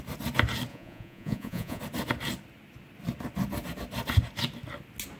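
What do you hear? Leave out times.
A kitchen knife slicing through a raw potato onto a wooden cutting board, in several short runs of quick strokes with brief pauses between.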